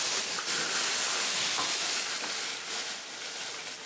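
A cat chewing and crunching dry kibble mixed with canned food in a bowl close by: a dense, crackly crunching that grows quieter over the last second or so.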